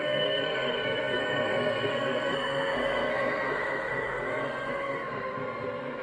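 Hydraulic system of a 1/14-scale RC Hitachi Zaxis 330 excavator running as the boom, stick and bucket work: a steady, several-toned whine over a fast low flutter, easing slightly in level near the end.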